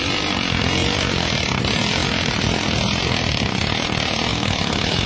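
Engine of a homemade flood-crossing motorcycle running steadily at speed, with a steady rushing noise over it.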